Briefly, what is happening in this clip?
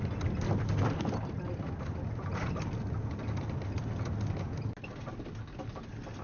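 Low rumble of a vehicle in motion, heard from inside.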